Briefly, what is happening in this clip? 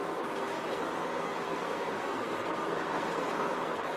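Steady road and engine noise inside the cabin of a car moving at cruising speed.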